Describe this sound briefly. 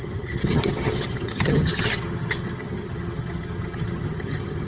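Steady low background hum in a small room.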